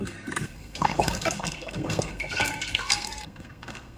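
Dog lapping water from a bowl, with irregular splashing and dripping. A short squeaky tone sounds partway through.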